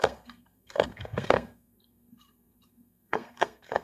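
Rigid plastic toploader card holders clacking and tapping against each other as they are handled and set down. The knocks come in short clusters: one just after the start, several around the middle, and a pair near the end, with faint ticks in between.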